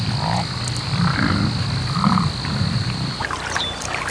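American bison grunting: repeated low, guttural grunts about once a second. Near the end these give way to a few faint, short high peeps from mallard ducklings.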